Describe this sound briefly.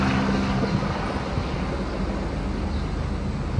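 Police helicopter passing overhead, its rotor and engine giving a steady low hum that grows steadily fainter as it flies off.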